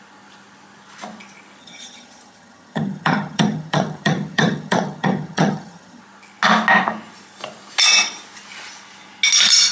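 A hand mallet rapping on a steel collet block and its spanner clamped in a milling-machine vise: about ten quick, even taps a little over three a second, then three louder, sharper metallic knocks spaced out toward the end.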